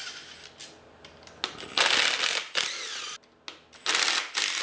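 Cordless drill/driver running in several short bursts, its pitch winding up and down, as it backs out the side-cover bolts of a lawn tractor's hydrostatic transaxle; the loudest bursts come about two seconds in and near the end.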